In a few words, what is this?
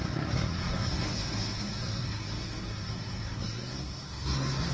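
tractor engine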